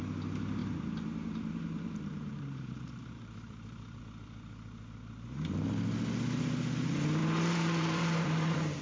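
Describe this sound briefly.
Land Rover Discovery's tuned-camshaft V8 engine revving hard in repeated surges, its pitch rising and falling as it drives through deep mud, with the tyres churning and throwing mud.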